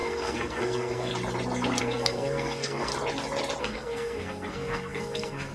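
Chicken curry simmering in an open pot on the stove: a steady bubbling hiss with many small pops and crackles throughout.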